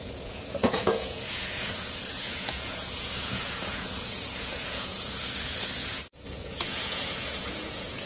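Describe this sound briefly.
Food sizzling as it fries in a pan while being stirred, with sharp clicks of the utensil against the pan. The sound breaks off abruptly several times between segments.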